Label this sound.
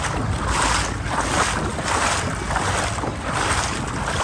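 wading footsteps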